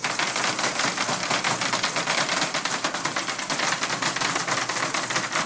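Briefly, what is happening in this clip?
Small electric combat robots' drive motors and gearboxes running with a fast, steady rattle as the two robots drive and push against each other.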